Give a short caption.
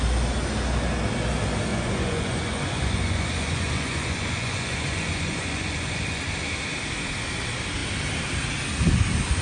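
Bosch PFS 5000 paint spray system's turbine running steadily, a constant whine and hiss of air driven through the hose to the spray gun.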